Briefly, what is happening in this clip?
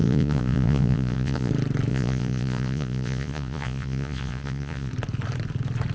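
Steady rain falling, with many close drops ticking densely over it.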